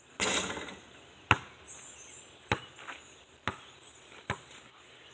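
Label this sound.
basketball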